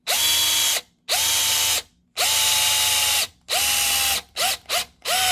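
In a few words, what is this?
drill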